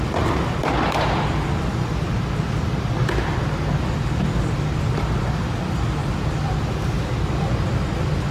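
Pitched baseballs popping into catchers' mitts: several sharp smacks that echo, the loudest near the end, over a steady low hum.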